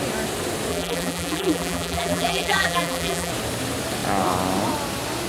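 Steady rushing splash of a small artificial waterfall pouring into a pool, with a few brief voices over it.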